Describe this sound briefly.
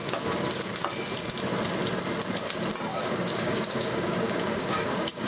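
Cubes of fat pork sizzling and crackling in hot oil in a wok, stirred now and then with a spatula, with a few sharp clicks.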